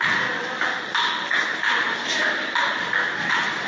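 Table tennis rally: a celluloid ball clicking sharply off the table and the rubber-faced bats, about two hits a second in an uneven back-and-forth rhythm.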